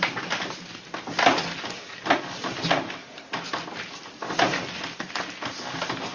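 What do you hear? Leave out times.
Hands kneading a large ball of sweet yeast dough for paska.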